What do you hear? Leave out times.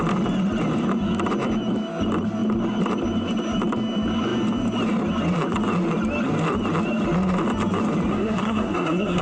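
Kubota SVL97-2 compact track loader's diesel engine running steadily under load as it drives a RUT Annihilator 60-inch disk mulcher, with a continuous fast clatter over the engine drone.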